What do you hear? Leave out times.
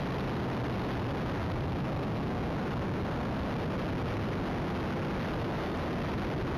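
Multiplex EasyGlider RC motor glider in powered flight, heard from its onboard camera: the electric motor and propeller running steadily under power, a loud unbroken drone mixed with rushing airflow.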